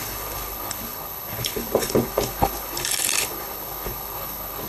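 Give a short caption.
Small plastic Lego bricks being handled and pressed onto a model: scattered faint clicks and short scrapes of plastic against plastic and a wooden tabletop.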